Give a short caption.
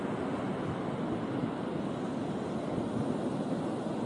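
A powerful jet of water gushing from an outlet at the foot of a concrete dam, a loud, steady rush of water.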